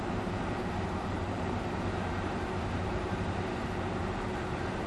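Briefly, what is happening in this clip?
Steady road noise inside a BMW's cabin at highway speed: tyre and wind rush with a low engine hum. The car holds an even speed under adaptive cruise control.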